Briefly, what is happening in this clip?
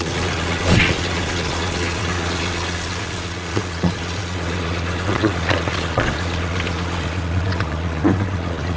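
Lego Technic electric motors and gear trains of a remote-controlled Lego tank whirring with a steady hum, with several sharp plastic clicks and knocks.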